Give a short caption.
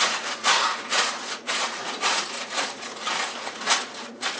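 Aluminum foil crinkling and crackling as it is pressed and crimped down around the rim of a baking pan, in a quick irregular run of rustles.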